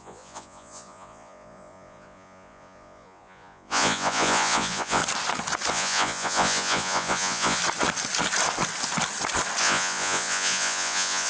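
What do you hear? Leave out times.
A burning barn.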